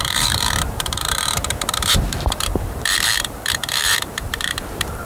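Piscario titanium centrepin reel clicking in short rapid bursts as it turns while a hooked carp is played on the float rod.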